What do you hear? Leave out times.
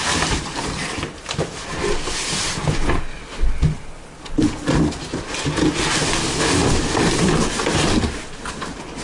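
Cardboard boxes being worked out of a larger cardboard shipping case: irregular scraping, sliding and rustling of cardboard.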